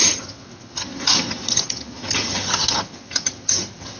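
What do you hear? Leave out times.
Lego and Mega Bloks plastic bricks being handled and pressed together by hand: an irregular string of short clicks, snaps and rattles.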